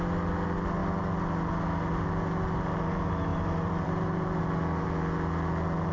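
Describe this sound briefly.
Paratrike engine and propeller running steadily in flight.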